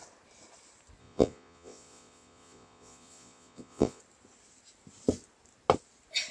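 Wooden stirring stick knocking against an iron wok while a thick flour mixture is stirred: four sharp knocks at uneven intervals, with a few fainter taps between them.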